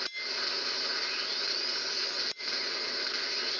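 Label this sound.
electric discharge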